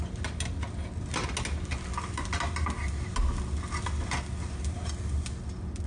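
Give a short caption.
Pancake batter sizzling in a frying pan while a metal fork scrapes and taps against the pan, loosening the pancake's edges. Scattered sharp clicks sound over a steady low hum.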